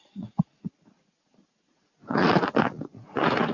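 A woman's two slow, audible breaths, starting about two seconds in. A few faint clicks come in the first second.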